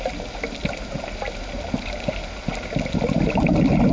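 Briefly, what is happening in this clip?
Scuba diver's breathing heard underwater.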